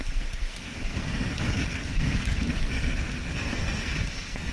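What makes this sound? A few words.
rain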